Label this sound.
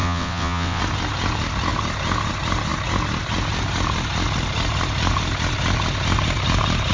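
motorcycle engine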